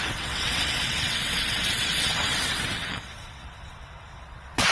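A 'rose' ground firework with a bang charge hissing as it burns for about three seconds. After a short lull its charge goes off in one sharp, loud bang near the end.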